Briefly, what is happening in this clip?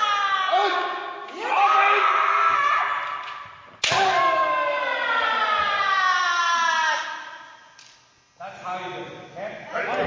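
Kendo kiai: long, loud shouted yells that fall in pitch as each one is held.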